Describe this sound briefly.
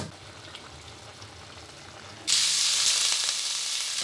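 A few sharp utensil clicks.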